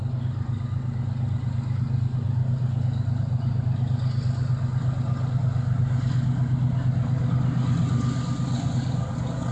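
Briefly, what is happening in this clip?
Union Pacific diesel locomotive approaching, its engine a low rumble that grows steadily louder.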